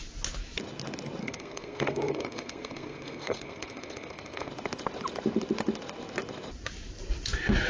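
Nylon worm-drive hose clamp being tightened by hand: faint plastic clicking and ticking as the wing-nut screw is turned and draws the ridged band through, with a few louder clicks.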